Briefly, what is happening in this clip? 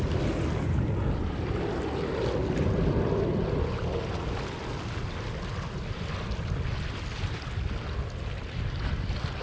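Wind buffeting the microphone over water sloshing and splashing against a sailing kayak's hull in choppy sea.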